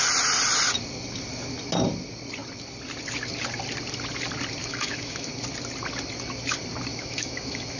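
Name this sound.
hose nozzle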